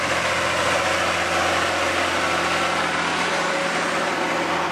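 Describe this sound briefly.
Farm tractor engine running steadily and loudly.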